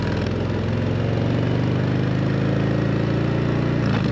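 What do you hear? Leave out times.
2024 Harley-Davidson CVO Road Glide ST's Milwaukee-Eight 121 V-twin running loud through a Screaming Eagle exhaust under way.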